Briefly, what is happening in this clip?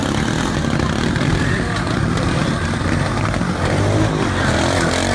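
Trials motorcycle engines running and revving in short bursts as riders climb over rocks.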